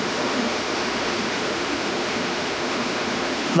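A steady, even hiss of background noise with nothing else in it. A man's speaking voice comes back in near the end.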